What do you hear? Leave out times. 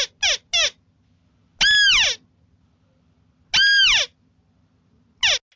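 White-browed crake calling: loud runs of quick, repeated chattering notes.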